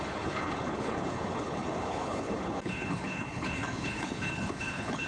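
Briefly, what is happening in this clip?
Freight train cars rolling past close by, steel wheels clattering steadily over the rail joints.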